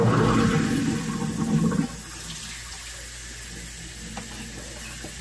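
Kitchen-sink garbage disposal run briefly with water rushing down the drain, to clear water that had backed up in the sink. It runs loudly for about two seconds, then cuts off suddenly.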